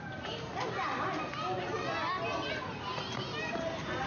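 Children playing, many young voices calling and chattering over one another, with a single sharp click a little over three seconds in.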